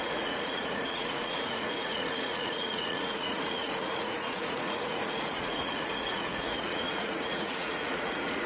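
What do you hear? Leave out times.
Milling machine cutting a T-slot in a metal table under coolant.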